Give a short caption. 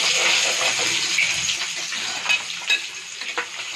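Rohu fish pieces sizzling as they shallow-fry in hot oil in an aluminium kadai.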